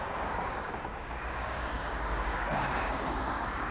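Road traffic passing close by on a multi-lane road: a steady rush of cars and a pickup driving past.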